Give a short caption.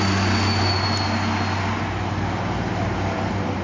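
Heavy diesel trucks driving past on a road: a steady low engine drone with tyre and traffic noise.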